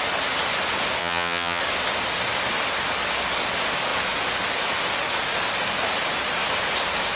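Steady rain falling: an even hiss that holds at one level throughout.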